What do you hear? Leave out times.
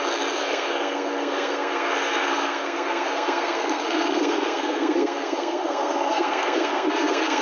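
New Holland combine harvester running under load as it harvests rice paddy: a steady mechanical drone from its engine and threshing machinery.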